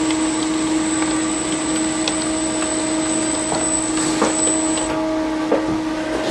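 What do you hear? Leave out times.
Two Aristo-Craft E9 large-scale model diesel locomotives running on track: a steady motor and gear hum with a few faint clicks of the wheels over rail joints and turnouts.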